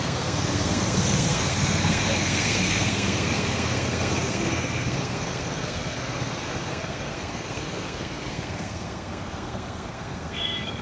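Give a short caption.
Vehicles driving through a flooded road: a steady rush of water and tyre noise over a low engine rumble.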